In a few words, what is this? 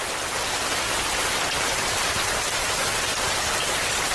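rain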